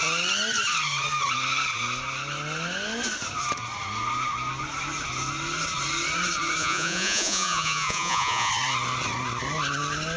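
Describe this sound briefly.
Nissan Silvia S15's SR20 four-cylinder engine revving hard while drifting.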